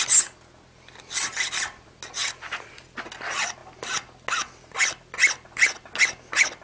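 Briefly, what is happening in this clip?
Hand file rasping across the tips of a forked wrought-iron tongue clamped in a steel bench vise, shaping both tines evenly toward a near point.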